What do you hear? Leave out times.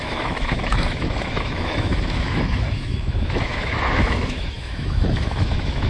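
Downhill mountain bike ridden fast down a dirt and gravel trail: the steady rumble of knobby tyres on the loose surface with frequent short rattles and knocks from the bike over bumps, under wind buffeting the microphone.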